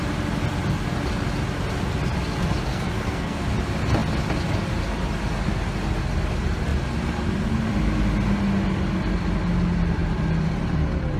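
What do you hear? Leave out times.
Interior noise of a Scania OmniCity bus under way: a steady engine drone over low road and tyre rumble, the engine's note shifting in pitch now and then.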